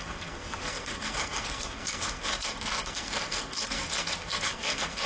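Sheets of letter-size printer paper rustling and crinkling as they are handled and separated, in an irregular run of crisp crackles that grows busier about one and a half seconds in.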